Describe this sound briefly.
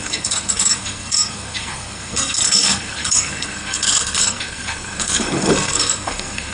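Mamod Showman's Engine toy steam engine running on compressed air instead of steam, giving a faint steady ticking.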